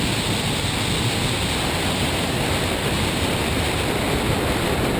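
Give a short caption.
Heavy wind rush buffeting the microphone of a camera on a car at track speed, over the road and tyre noise of an all-electric 1995 BMW M3 race car.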